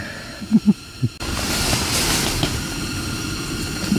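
A few brief voice sounds, then about a second and a half in a steady hiss cuts in suddenly and carries on, briefly louder just after halfway.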